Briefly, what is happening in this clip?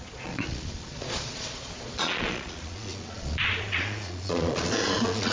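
Pool hall background sounds: scattered knocks and clicks.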